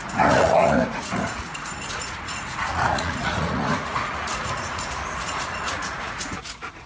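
A German shepherd and a pitbull play-fighting, with rough growling from the dogs in two louder spells: one about half a second in and one about two and a half seconds in.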